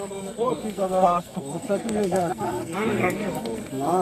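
Men's voices talking over one another in a continuous babble.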